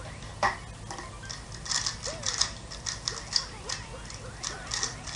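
One sharp knock a little under half a second in, then a 3x3 Rubik's speedcube being turned quickly in the hands, its layers clicking in rapid irregular bursts.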